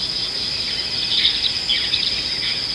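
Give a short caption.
A steady, high insect drone.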